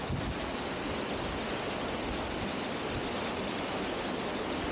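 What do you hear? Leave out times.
Steady rushing of a waterfall, growing gradually louder, with a few small clicks and knocks over it.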